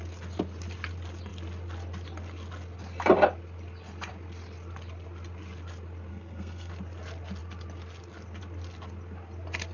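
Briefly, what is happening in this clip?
Hands mixing and squeezing grated bottle gourd with gram flour in a stainless-steel bowl: soft squelching and pattering with scattered light clicks.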